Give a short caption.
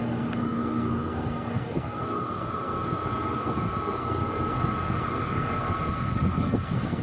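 Outdoor air-conditioner condenser unit running: a steady rush of fan air with a hum and a high whine.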